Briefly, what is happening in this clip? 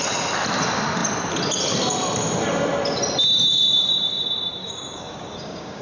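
Basketball game in a large echoing gym: a ball bouncing on the wooden court, sneakers squeaking, and players' shouts and voices throughout.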